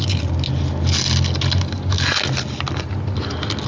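Foil Panini sticker packet being torn open by hand, the wrapper crinkling and ripping. There is a louder rip about a second in and the loudest just past two seconds in.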